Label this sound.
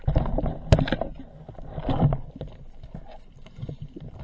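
water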